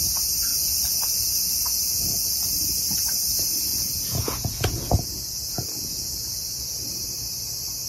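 A steady high-pitched hiss, with a few light knocks and footsteps about four and a half seconds in.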